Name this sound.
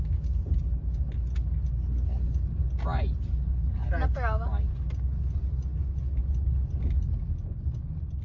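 car engine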